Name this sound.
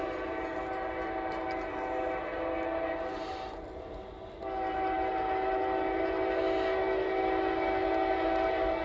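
train horn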